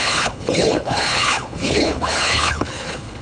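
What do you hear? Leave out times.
Small wooden chamfering plane cutting a chamfer along the edge of a wooden block.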